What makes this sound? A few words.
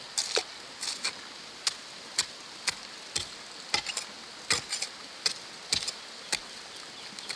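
hoe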